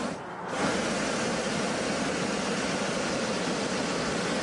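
Hot air balloon's propane burner firing with a steady rushing noise. It breaks off briefly about half a second in, then fires again in one long blast.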